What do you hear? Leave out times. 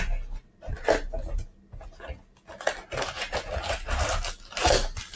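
A cardboard trading-card box being torn open and its foil-wrapped card packs pulled out: irregular tearing, crinkling and rustling of cardboard and foil.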